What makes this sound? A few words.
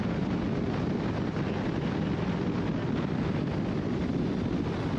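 motorcycle wind noise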